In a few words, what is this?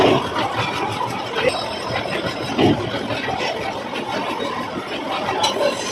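lathe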